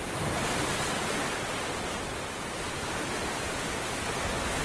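A steady, even rushing noise with no distinct events, like background air or recording hiss.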